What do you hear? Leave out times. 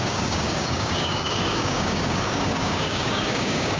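Busy road traffic: a steady rumble of engines and tyres.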